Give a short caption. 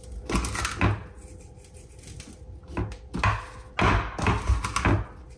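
Hands handling raw tuna steaks on a metal sheet pan while rubbing dry seasoning into them.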